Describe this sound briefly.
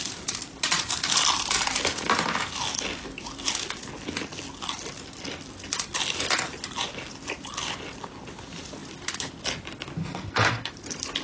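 Close-miked crunching and chewing of breaded fried chicken wings, with the crust crackling as the wings are pulled apart and bitten.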